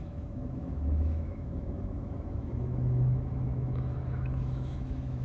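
Inside a moving car: steady low rumble of road and engine noise, with a low drone that becomes steadier and a little louder about two and a half seconds in.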